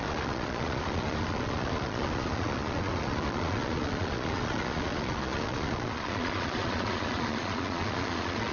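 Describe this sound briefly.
Motorised paddy thresher running steadily: a small engine drives the threshing drum by belt while bundles of rice are pushed into the spinning drum, giving a continuous loud mechanical whir and rattle.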